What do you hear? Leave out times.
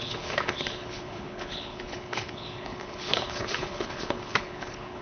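A sheet of printed paper rustling and crinkling as it is folded and creased by hand, in a string of quick, sharp crackles.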